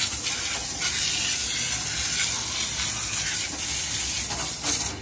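Spray wand in a hot-tank parts washer jetting hot degreasing solution onto a drum brake backing plate: a steady hissing spray that cuts off suddenly near the end.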